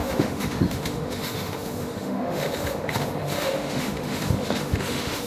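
A silicone spatula stirring a wet mix of grated onion, tomato and green pepper into minced meat in a plastic bowl, faint, with a few light taps against the bowl.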